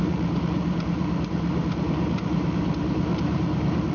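Vehicle engine running steadily, heard from on board while driving: an even low drone with a fast pulse and a few faint ticks.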